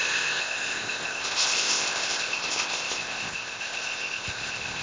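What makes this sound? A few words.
insect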